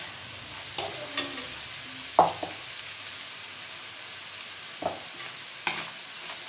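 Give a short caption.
Vegetables and turmeric sizzling in hot oil in a metal kadhai, stirred with a perforated metal spatula. The spatula scrapes and clinks against the pan now and then.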